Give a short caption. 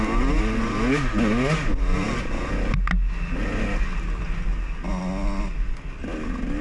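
Dirt bike engine revving up and down with the throttle as it is ridden over a rough trail, over a steady low rumble of wind and vibration on the bike-mounted camera.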